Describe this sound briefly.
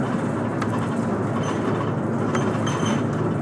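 Cabin noise of a moving route bus: the diesel engine running under steady road noise, its note stepping in pitch a few times.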